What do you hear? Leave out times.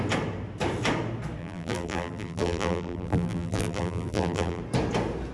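Pedestal spot welder joining iron cage wires to a ring.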